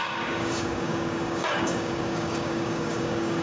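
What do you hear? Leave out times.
Heavy cast swage block being set down and shifted in its welded steel stand: four metal clanks.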